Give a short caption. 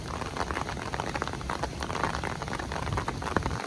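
Heavy rain pouring and pattering on surfaces, with many close drop hits.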